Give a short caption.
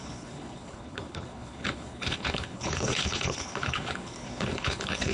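Typing on a computer keyboard.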